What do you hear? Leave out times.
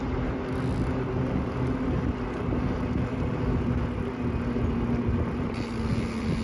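Wind buffeting the microphone and bicycle tyres rolling on asphalt while riding along at speed, with a steady low hum underneath.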